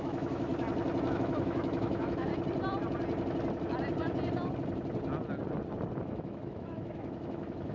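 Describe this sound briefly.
A motor boat's engine running steadily with a constant hum, along with people's voices.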